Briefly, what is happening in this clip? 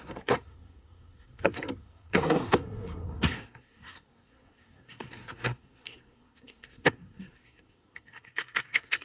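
Plastic bottles, tubes and packets being handled and set down into storage: scattered clicks and knocks of plastic on plastic and wood.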